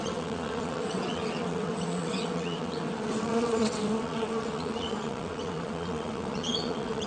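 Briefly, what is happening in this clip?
Many honeybees buzzing together in a steady, even hum, the massed drone of a beehive or swarm.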